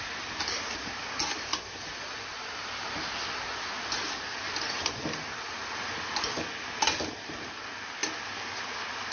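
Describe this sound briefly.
Metal spatula stirring chunks of bottle gourd in a steel kadhai, with irregular scrapes and clinks against the pan over a steady hiss of frying.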